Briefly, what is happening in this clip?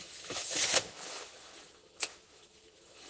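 Small handling noises: scattered sharp clicks and taps.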